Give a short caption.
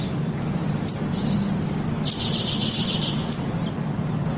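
High bird-like chirps and trills.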